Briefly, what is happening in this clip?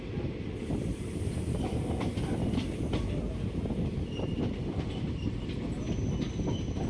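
Visakha Express passenger coach running on the rails, heard from its open doorway: a steady heavy rumble with scattered clicks from the wheels.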